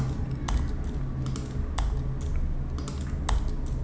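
Computer keyboard shortcuts and mouse clicks: faint, sharp key taps and clicks, roughly two a second, as keys are pressed in quick pairs between clicks.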